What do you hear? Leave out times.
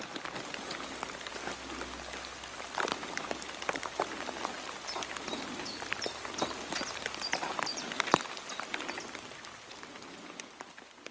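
Rain pattering on leaf litter and rock, with irregular sharper drips and a few faint high chirps.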